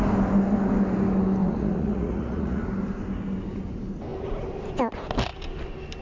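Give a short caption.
Single-cylinder engine of a TVS Apache RR 310 motorcycle idling steadily at a standstill.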